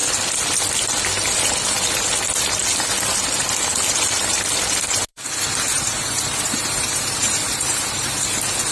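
Thick soy-sauce pork braise simmering in a steel wok: a steady, soft bubbling with fine pops as the gravy reduces and thickens. It breaks off for a split second about five and a half seconds in.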